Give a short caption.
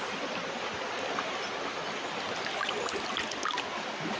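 Mountain stream running over stones, a steady babble of water with scattered light clicks.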